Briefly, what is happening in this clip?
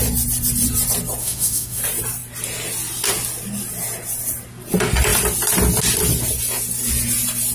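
A cloth rubbing and wiping over a stainless steel sink basin, with irregular strokes and scattered sharp clicks and taps against the metal.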